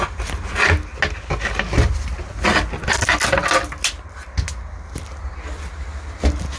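Carpeted gearbox tunnel cover of a UAZ 469 being wrenched loose and pulled up around the gear and transfer-case levers: a few scattered knocks, with a burst of scraping and rubbing about two and a half seconds in.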